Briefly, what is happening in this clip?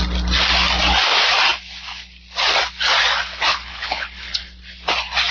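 A thin plastic shopping bag rustling and crinkling as it is handled.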